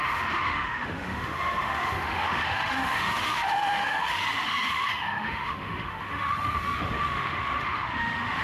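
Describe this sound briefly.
A car drifting in circles, its tyres screeching steadily, with the engine revving up and down beneath the squeal.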